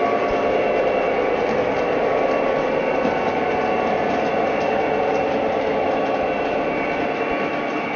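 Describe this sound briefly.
O gauge model freight train pulled by two EMD GP30 diesel locomotive models, running steadily on three-rail track. A continuous diesel engine drone plays throughout, with faint wheel clicks over the rails.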